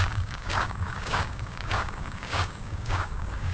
One evening after work I decided to go to this place called Pulau Melaka or in translation Melaka Island. A small man made island is currently developing (shopping malls). Trying to minimize the grip movement with the recorder attached to a mini tripod. Sandy terrain plus the raven give me the creeps.